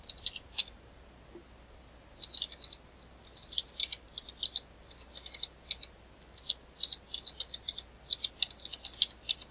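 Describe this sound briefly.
Computer keyboard typing in quick runs of keystrokes with short pauses between, as numbers are keyed into spreadsheet cells.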